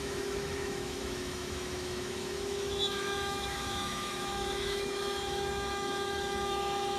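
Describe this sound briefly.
CNC router with an automatic tool changer.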